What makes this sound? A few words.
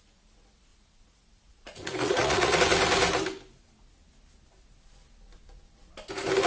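sewing machine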